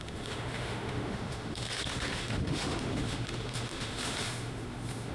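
A clear plastic parts bag crinkling as it is handled and opened, loudest in the middle, followed by a few light clicks of small screws.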